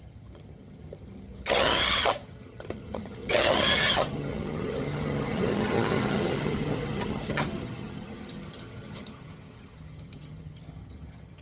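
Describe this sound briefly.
Cordless drill spinning crankcase bolts out of a Honda Supra Fit engine in three short bursts.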